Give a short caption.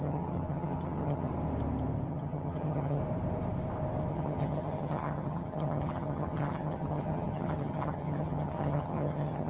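Hino PDG-KV234N2 city bus running, heard from on board: the diesel engine and drivetrain run steadily under constant cabin rattles and clicks.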